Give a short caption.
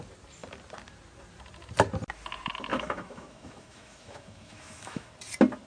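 Cleaver chopping vegetables such as yardlong beans and bitter melon on a wooden chopping board: scattered knocks of the blade on the wood.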